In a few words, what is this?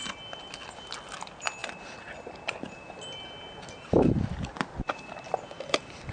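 wind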